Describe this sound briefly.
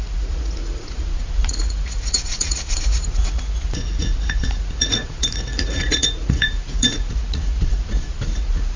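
Close-up hand work on a wristwatch: irregular small clicks, light scrapes and metallic clinks of tools and small watch parts.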